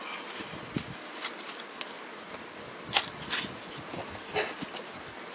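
Trading cards and plastic card sleeves being handled: faint light rustling with a few scattered small clicks.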